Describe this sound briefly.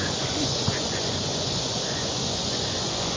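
Steady insect chorus.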